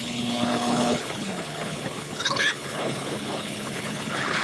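Motor vehicle engine running steadily; its pitch drops about a second in and then holds lower. A brief warbling high-pitched sound comes near the middle.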